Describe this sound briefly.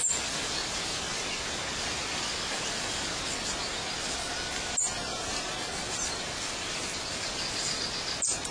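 Birds chirping outdoors.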